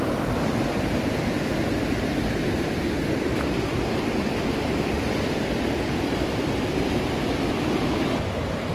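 Steady rushing of a river's flowing water, an even noise without breaks that dips slightly near the end.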